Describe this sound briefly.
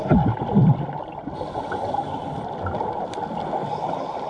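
Underwater sound: a steady muffled rush.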